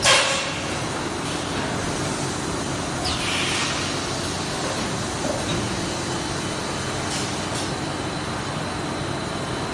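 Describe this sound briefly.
JWZ-BM 12D extrusion blow molding machine running while producing 10-litre jerrycans. A steady hum with a faint high whine is broken by compressed-air hisses and clicks as its pneumatics fire.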